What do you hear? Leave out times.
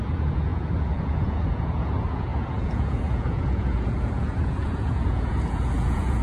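Steady road traffic noise, a low rumble of vehicles on a busy road with no siren.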